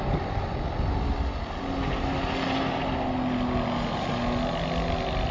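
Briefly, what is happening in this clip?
4x4 SUV engine revving hard and held at high revs as it drifts in circles with wheels spinning on wet mud, the engine pitch dipping and climbing again several times.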